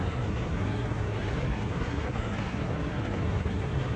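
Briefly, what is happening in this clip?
Steady wind rush on the microphone of a Kawasaki Ninja 400 riding at cruising speed, its parallel-twin engine running under the wind. The sound is even, heaviest in the low end.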